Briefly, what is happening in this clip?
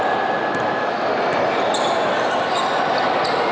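A basketball being dribbled on a hardwood gym floor, repeated bounces over a steady din of gym noise and voices.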